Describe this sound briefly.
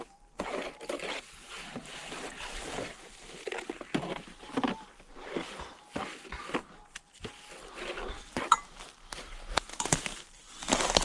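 Irregular crunching and scraping of rocks and gravel, with a few sharper clinks, under a faint steady tone.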